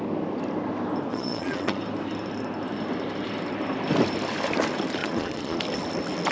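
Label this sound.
trolling motor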